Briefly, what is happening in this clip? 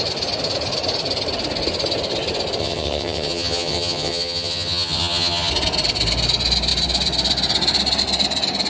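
Live-steam garden-railway tank locomotive running with its train, its steam hissing and chuffing steadily.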